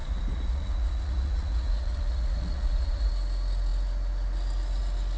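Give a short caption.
Heavy diesel engines of a wheel loader and a Tatra dump truck running loud with a deep steady rumble, the loader working against the stuck truck.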